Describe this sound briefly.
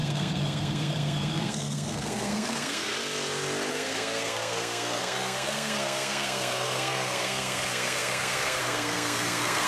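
Supercharged engines of a modified pulling tractor idling steadily.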